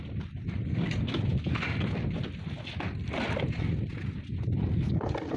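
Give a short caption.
Flat natural stone slabs being unloaded from a truck bed: a busy clatter of stone knocking, clinking and scraping on stone as slabs are lifted, slid and set down on a pile.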